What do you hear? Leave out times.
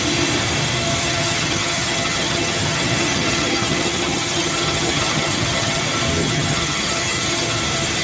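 Sawmill cutting line running: the Wravor 1200 P-NB horizontal band saw and its saw units and conveyors give a loud, steady mechanical whine and rush.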